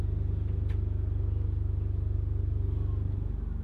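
Fendt 824 Favorit tractor's turbo diesel engine idling with a steady low throb. About three and a half seconds in the note drops a little and gets slightly quieter.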